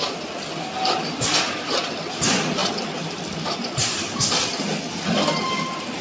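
Automatic breadstick loading and flow-wrapping machine running, its chain conveyor and pusher fingers giving a steady mechanical clatter. Short hissing bursts recur every second or so.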